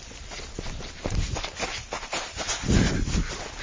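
Quick, uneven footsteps through dry grass, the stalks rustling underfoot with each stride.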